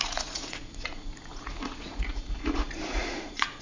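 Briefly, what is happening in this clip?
Chewing a bite of crispy breaded fried chicken strip.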